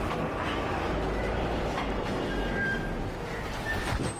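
Handloom Dhakai Jamdani saree rustling and flapping as it is unfolded and shaken out, a continuous rushing noise. There is a sharp knock about a third of a second in and another near the end.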